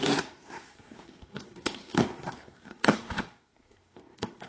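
Cardboard shipping box being handled and opened by hand: irregular crinkling, rustling and tearing of cardboard and packaging, with a short lull and then a few sharp clicks near the end.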